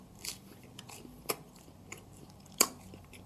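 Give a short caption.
Biting into and chewing a baked Hawaiian pizza: quiet mouth and crust sounds.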